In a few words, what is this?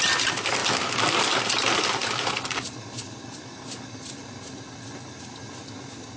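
packaging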